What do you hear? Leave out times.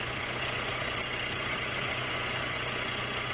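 Freshly repaired diesel engine idling steadily on its test run.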